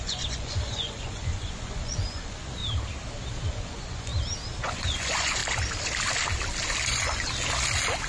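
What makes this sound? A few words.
water splashing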